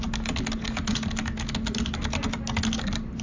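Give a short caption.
Razer Ornata V2 mecha-membrane keyboard being typed on fast and continuously: a dense stream of key clicks, broken by brief pauses now and then.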